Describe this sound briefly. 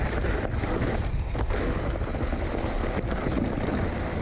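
Wind rushing over the microphone with a steady low rumble and a few faint knocks, from riding fast down a rough trail.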